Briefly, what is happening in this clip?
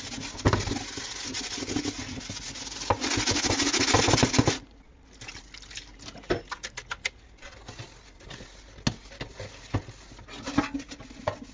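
Scrubbing an enamel-lined pan by hand.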